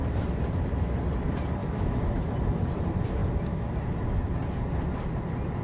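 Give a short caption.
Diesel-hauled train running on the rails: a steady engine rumble mixed with wheel and rail noise.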